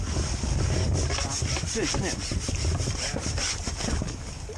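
Landing-net pole being drawn back in across the angler's seat box and tackle, making irregular rubbing and scraping noises with small clicks and knocks, busiest between a half and one and a half seconds in, over a low wind rumble on the microphone.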